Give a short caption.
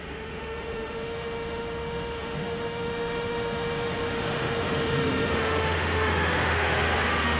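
Van engines working their way up a dirt road, one vehicle after another.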